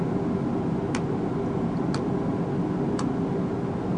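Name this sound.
spark wheel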